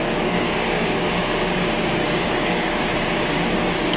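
Steady, even background hiss of room tone, with no distinct clicks or handling sounds.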